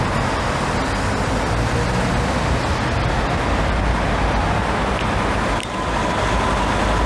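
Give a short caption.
The Flying Scotsman, an LNER A3 three-cylinder Pacific steam locomotive, and its train running past close by over a level crossing: a continuous, loud mechanical noise with a heavy low end.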